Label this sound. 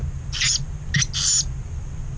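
wren chick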